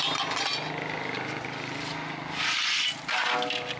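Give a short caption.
Salt being stirred and scraped around a hot pan as boongra (far-far) snacks dry-roast in it: a run of irregular rasping strokes.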